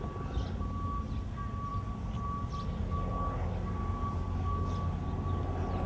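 A vehicle's reversing alarm beeping in a steady run of short high beeps over the low rumble of an engine.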